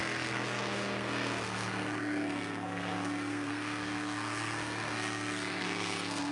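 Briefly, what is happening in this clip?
Jet sprint boat's racing engine running at high revs through the course.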